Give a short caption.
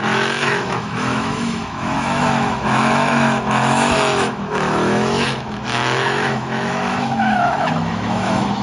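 Pickup trucks spinning donuts: engines revved up and down over and over while the rear tyres squeal and skid on the asphalt.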